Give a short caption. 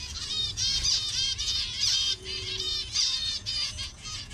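A flock of zebra finches calling continuously.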